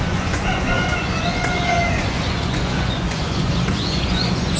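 Giant panda calling: drawn-out, high, wavering calls about half a second in and again near the end, over a steady low hum.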